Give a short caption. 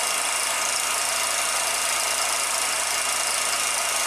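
A 16mm film projector running: a steady mechanical whir with a constant hum of several fixed tones and a light clatter, unchanging throughout.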